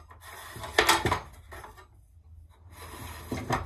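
Parts of a dismantled plastic hassock fan and its long screws being handled: a loud clatter of hard knocks about a second in and another cluster of knocks near the end, with light rubbing between.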